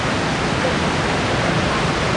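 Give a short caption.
Steady rushing of flood water and traffic, echoing in a road underpass, with a low rumble underneath.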